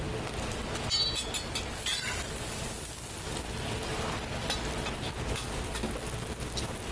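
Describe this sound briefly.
Scallion pancakes sizzling in oil on a hot griddle, a steady frying hiss.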